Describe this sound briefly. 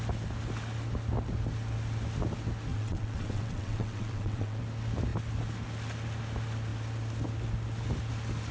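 Motorboat engine running steadily at towing speed, a constant low drone under the rush of wind and wake. Wind buffets the microphone, with frequent short gusts.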